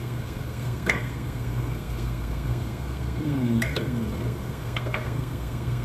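A steel pipe wrench clinks and clanks against a black iron pipe nipple as its jaws are fitted on, with a brief squeak of metal on metal in the middle. The loudest clank comes about a second in. Under it all runs the steady low hum of boiler-room equipment.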